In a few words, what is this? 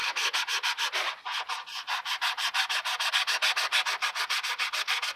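knife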